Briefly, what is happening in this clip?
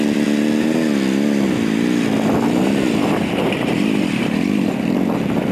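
Honda CBR600F4i sport bike's inline-four engine revving up and down, its pitch rising and falling with the throttle through wheelies and circles.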